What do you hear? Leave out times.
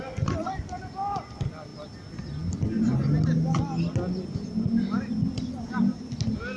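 A football being kicked and caught in goalkeeper drills: repeated sharp thuds at irregular intervals.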